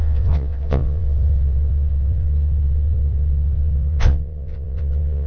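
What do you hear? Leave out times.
Hydraulic excavator's diesel engine running, heard from inside the operator's cab, a loud low rumble.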